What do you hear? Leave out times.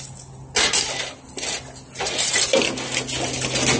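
Lesco 48-inch walk-behind mower being rolled down metal trailer ramps.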